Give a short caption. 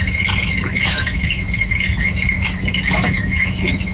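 Ceramic cat drinking fountain running: a faint trickle of water over a steady low hum from its pump.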